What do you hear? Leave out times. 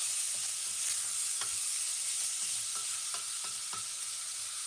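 Ground pork, garlic and onion sizzling in oil in a steel pot, stirred with a wooden spatula that scrapes and knocks against the pot.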